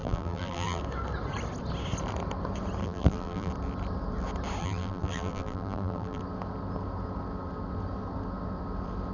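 Muffled rustling and scraping of a body-worn camera as it moves, with a sharp click about three seconds in, over a steady electrical hum; the rustling stops about halfway through and only the hum remains.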